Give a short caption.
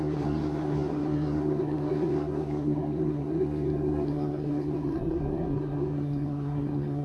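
Outboard motor of a rigid inflatable boat running at a steady cruising speed, holding one even pitch, over the rush of water and wind past the hull.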